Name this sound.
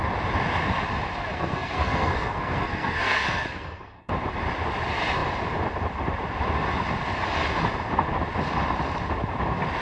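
bow wave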